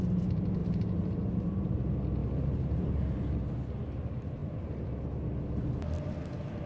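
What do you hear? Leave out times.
Road and engine noise inside a moving bus: a steady low rumble.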